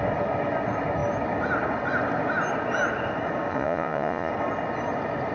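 Brown-headed nuthatch calling: four short notes in quick succession, roughly half a second apart, a little before the middle. Faint, very high chirps and a steady background rumble run underneath.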